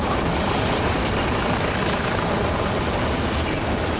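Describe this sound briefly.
Freight cars of a mixed manifest train (tank cars, boxcars and covered hoppers) rolling past: a steady rumble of steel wheels on the rails, with a few sharper clicks.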